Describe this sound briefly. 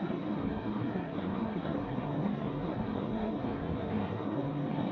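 Cockpit noise of an Eclipse 500 twin-turbofan light jet on its landing rollout.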